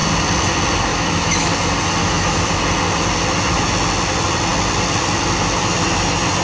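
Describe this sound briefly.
Diesel engine of heavy construction machinery running steadily.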